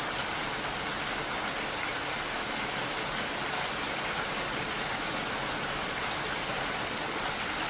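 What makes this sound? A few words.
rain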